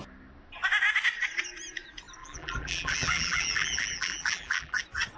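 A dog squealing and yelping in fright, trapped under a cardboard box: high-pitched cries that start about a second in and run into a fast string of short yelps from about three seconds in.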